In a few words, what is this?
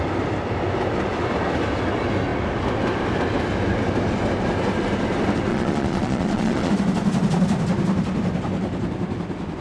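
steam train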